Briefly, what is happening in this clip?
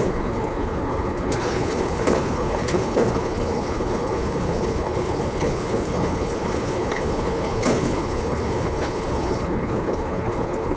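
A steady mechanical drone with a constant hum, like a machine or engine running nearby, unchanging throughout. A few short sharp knocks stand out.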